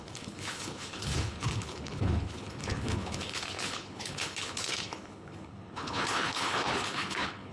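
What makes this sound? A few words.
plastic bag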